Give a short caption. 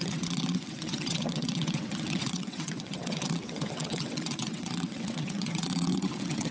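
Several V-twin cruiser motorcycles running together, idling and revving as riders pull away.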